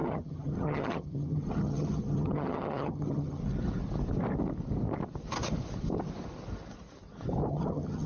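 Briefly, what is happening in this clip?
Wind rushing over the camera microphone while skiing downhill through fresh snow, with the skis hissing on the snow.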